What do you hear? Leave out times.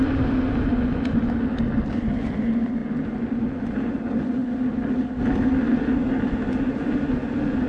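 Electric unicycle riding on asphalt: wind rushing over the microphone, with the steady hum of the hub motor and tyre underneath.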